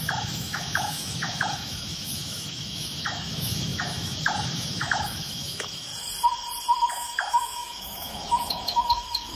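Steady night drone of crickets and other insects. Short chirps are scattered through the first half, and from about six seconds in comes a run of short piping notes, all on one pitch.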